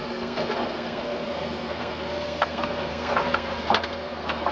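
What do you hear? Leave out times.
Doosan DX180 LC crawler excavator working: its diesel engine and hydraulics run with a steady tone that shifts slightly under load.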